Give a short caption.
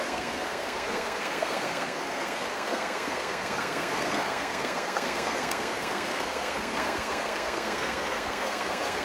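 Stream water babbling steadily in an even rushing wash.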